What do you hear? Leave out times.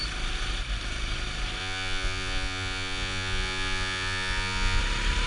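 Go-kart engine, heard from on board, its revs climbing along the straights and dropping back into the corners, over and over.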